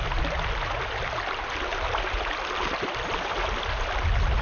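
Shallow river running over stones with a steady rush of water, and a low rumble at the start and again about four seconds in.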